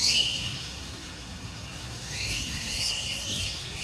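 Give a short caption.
Bird calls.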